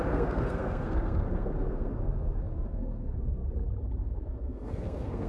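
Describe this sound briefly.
Film soundtrack: a deep, rumbling noise that slowly fades.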